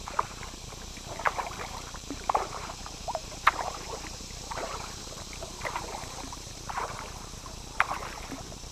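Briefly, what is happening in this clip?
Kayak paddle strokes.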